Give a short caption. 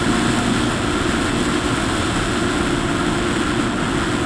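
Model aircraft's motor heard through its onboard camera, running steadily over a haze of wind and vibration noise, its pitch shifting in steps a few times as the throttle changes.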